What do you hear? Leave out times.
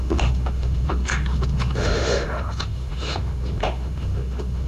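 Close-miked chewing and biting of roasted chicken.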